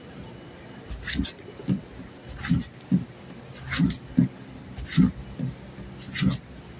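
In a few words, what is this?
hand rubbing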